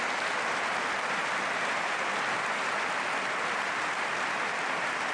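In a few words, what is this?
applause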